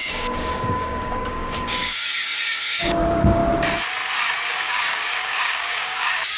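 Small motor of an electric rotary potato peeler running with a faint wavering whine, heard in short stretches that start and stop abruptly. There is a sharp click a little under three and a half seconds in.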